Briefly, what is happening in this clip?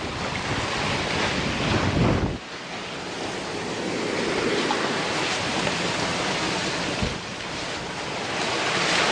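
Wind buffeting the microphone over the rush of waves and water streaming along the hull of a sailing yacht under way in a fresh breeze.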